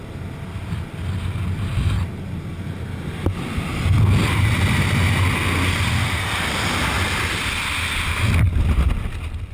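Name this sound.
wind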